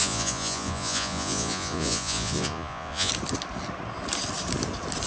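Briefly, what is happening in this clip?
Gloved hands handling a white paper trading-card packet: a run of short dry crackles and rustles as the wrapper is worked open, with brief pauses.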